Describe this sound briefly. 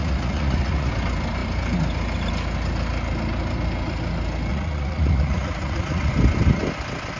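Mahindra tractor's diesel engine running at low revs as the tractor drives slowly, a steady low rumble.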